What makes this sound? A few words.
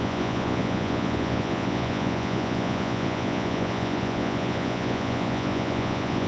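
creek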